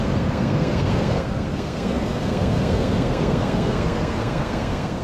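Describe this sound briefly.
Ocean surf breaking and washing on a beach.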